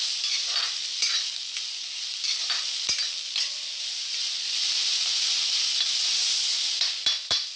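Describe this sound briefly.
Chopped onions, green chillies and curry leaves sizzling steadily in hot oil with mustard seeds and chana dal in a heavy black kadai, for an onion tempering. A spoon stirring the mix scrapes against the pan at irregular moments.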